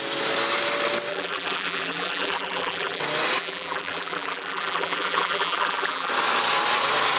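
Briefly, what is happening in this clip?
Several vintage two-stroke snowmobile engines running as the sleds pass one after another, their pitches rising and falling and overlapping as each goes by.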